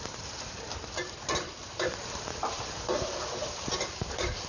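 Diced pressed tofu, shiitake and taro sizzling in hot oil in a stainless steel wok, being stir-fried: a steady sizzle with a metal spatula scraping and striking the pan repeatedly.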